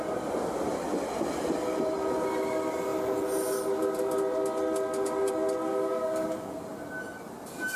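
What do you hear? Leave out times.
NJ Transit PL42AC diesel locomotive passing with a train of multilevel coaches, sounding its horn in long blasts.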